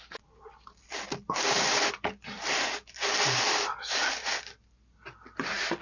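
Cardboard pizza box handled close to the microphone: several rustling, scraping bursts as the lid and flaps are pressed open and the box is shifted.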